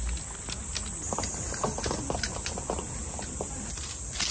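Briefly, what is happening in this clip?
A tent being handled: nylon fabric rustling and shock-corded aluminium tent poles clicking and clattering as they are unfolded, with steps crunching on gravel.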